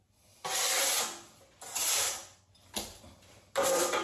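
A broad steel knife scraping wet joint compound across a drywall skim coat, in four separate strokes: two longer ones, a short one about three seconds in, and the loudest near the end.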